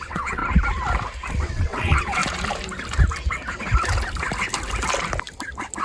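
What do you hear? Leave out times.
A group of mallard and mallard-cross ducks calling and quacking close by as they crowd in to be fed by hand.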